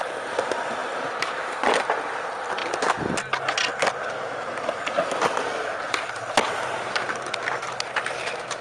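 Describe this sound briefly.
Skateboard wheels rolling on rough concrete in a steady rumble, broken by many sharp, irregular clacks and smacks of the board popping, hitting ledges and landing.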